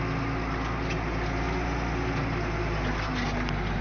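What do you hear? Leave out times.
New Holland T6050 tractor engine running under load, heard from inside the cab, with occasional rattles and knocks.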